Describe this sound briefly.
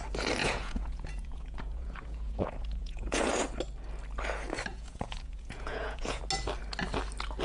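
Close-miked eating sounds of thick noodles in spicy sauce.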